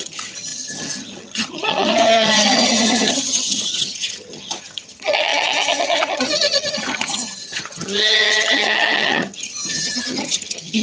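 Goats bleating: three long, wavering bleats, one after another, with short pauses between them.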